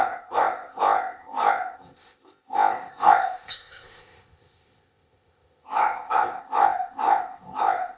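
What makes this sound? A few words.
dog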